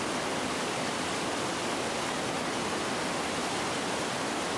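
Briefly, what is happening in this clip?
Whitewater of the Chattooga River's Seven Foot Falls rapid, a steady, loud rush of falling and churning water.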